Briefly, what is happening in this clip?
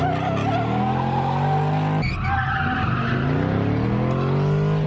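Chevrolet Camaro drifting on a track, heard from inside the cabin: its tyres squeal in long stretches with a few short breaks, while the engine revs rise and fall.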